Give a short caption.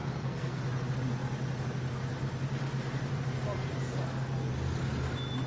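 Car engines running in slow street traffic, a steady low hum.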